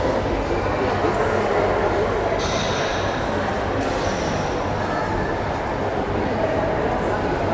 mannheim main station, hall - mannheim main station, hall (2)
recorded june 29th, 2008.
part 2 of recording.
project: "hasenbrot - a private sound diary"